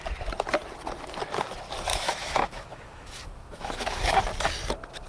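Cardboard box and paper packing being handled and pulled open: irregular rustling with many short, sharp crackles.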